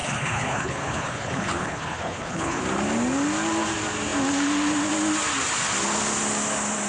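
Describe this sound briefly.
BMW E46 engine revved hard, its pitch climbing again and again and dropping back as the car accelerates, shifts and brakes between tight turns, with tyre noise on wet tarmac.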